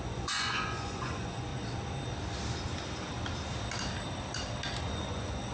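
A sharp metallic clink with a short ring about half a second in, then a few light ticks near the end: a metal rod tapping the metal dish of an electric keratin glue melting pot.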